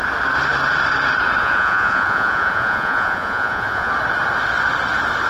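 City street traffic on a wet road: a bus and cars pass through an intersection, their tyres and engines under a steady hiss, a little louder about a second in.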